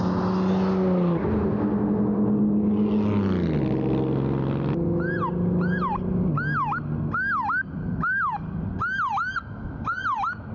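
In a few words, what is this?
car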